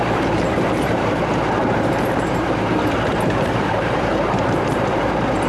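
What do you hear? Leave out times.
15-inch-gauge miniature railway car rolling along the track at speed: a steady rumble of wheels on rail.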